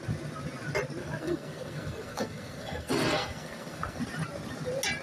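Stainless-steel lassi pot and mug clinking as lassi is poured and handled: a few sharp metallic clicks, and about three seconds in one louder, brief noisy clatter.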